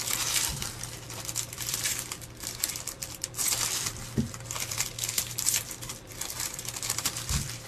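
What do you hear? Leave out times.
Foil wrappers of Bowman baseball card packs crinkling and crackling as the packs are handled and opened, with a couple of soft knocks.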